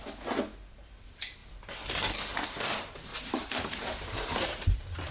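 Cardboard shipping box being opened: packing tape cut and the cardboard flaps pulled apart and folded back, rustling and scraping in irregular bursts, with a thump near the end.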